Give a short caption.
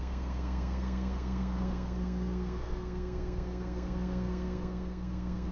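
Komatsu PC220LC excavator's diesel engine running steadily under hydraulic load as the boom and arm lift the bucket.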